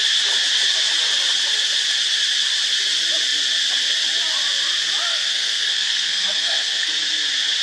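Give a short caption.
A steady insect chorus drones without a break, a continuous high-pitched hiss.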